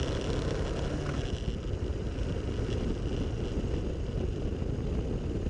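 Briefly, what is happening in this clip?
Open three-wheeled cyclecar on the move: its engine runs steadily under a heavy, even rumble of wind and road noise.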